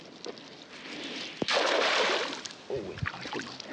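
A hand-thrown cast net landing flat on the water, its weighted rim and mesh hitting the surface in one short splash about two seconds in that dies away within a second.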